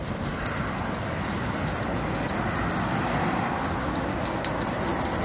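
Wood fire crackling, with irregular sharp pops a few times a second over a steady low hiss.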